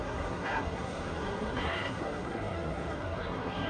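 Heavy, jammed city traffic making a steady noise, with three short car horn toots: about half a second in, near two seconds, and near the end.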